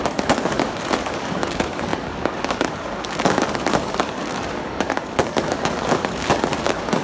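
Fireworks going off overhead in many rapid, irregular bangs and crackles, over the steady noise of a large crowd.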